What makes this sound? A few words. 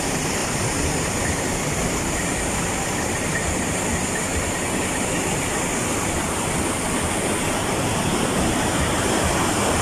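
creek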